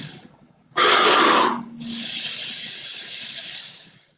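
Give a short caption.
A man inflating a large latex weather balloon by mouth.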